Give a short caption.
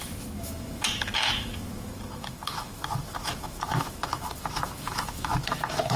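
Metal and wooden parts of a tobacco cutter being handled and fitted together: scattered clicks, taps and light knocks.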